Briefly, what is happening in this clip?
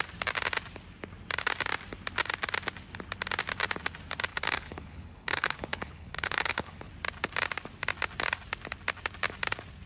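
Consumer fireworks cake firing shot after shot.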